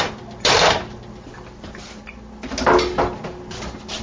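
Kitchen utensils scraping and knocking against a pot as mashed potatoes are stirred and scooped: a few short scrapes and clatters, the loudest about half a second in.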